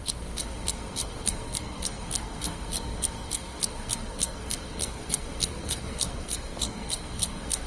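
A clock ticking faintly and evenly, about three ticks a second.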